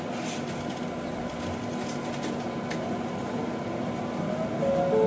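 Cabin noise of a BYD large electric bus on the move: a steady rush of road and running noise with a constant low hum. Near the end the sound gets a little louder and a few higher whining tones come in.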